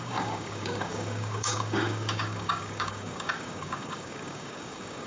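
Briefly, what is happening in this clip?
A string of light clicks and taps, two sharper than the rest, as a soldering iron tip and wire solder are worked against a crimped ring terminal on a wire.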